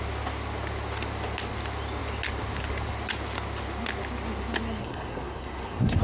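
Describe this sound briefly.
Curved sickle blade chopping into the fibrous husks of palmyra palm fruits: sharp, separate cuts at irregular intervals, about a dozen in all, several early and a quick run of them later.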